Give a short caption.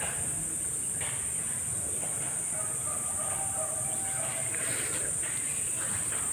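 Rooster crowing.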